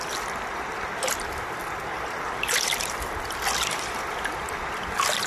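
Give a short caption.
Shallow river water running and lapping over a pebble shore: a steady rush with a few small, brief splashes.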